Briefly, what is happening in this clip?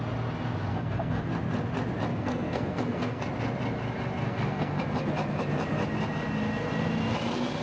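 Massey Ferguson pulling tractor's turbocharged diesel engine making a pull with the sled.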